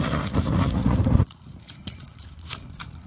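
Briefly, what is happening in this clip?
Bamboo fire in a metal fire bucket, its flames rushing with a low rumble and crackling with many sharp pops.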